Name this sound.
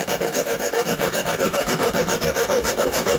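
hand saw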